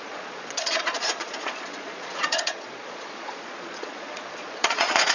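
Wood and metal clattering and scraping against a portable galvanized-steel fire-pit grill, in three short bursts: about a second in, at two and a half seconds, and near the end.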